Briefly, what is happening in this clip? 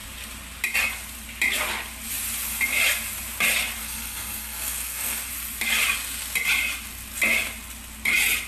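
Noodles sizzling in a large hot wok while a metal spatula scrapes and tosses them.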